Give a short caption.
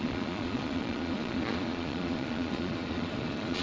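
Steady low mechanical hum with an even hiss over it.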